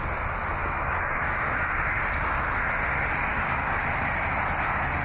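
Steady outdoor background noise: a low rumble and hum under an even hiss, unchanging and without distinct events.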